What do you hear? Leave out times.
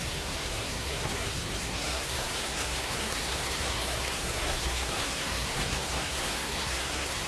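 Heavy rain pouring steadily, with a low rumble underneath.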